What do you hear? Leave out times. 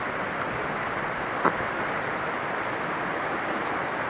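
Steady rush of a small mountain stream, the Opava, flowing past.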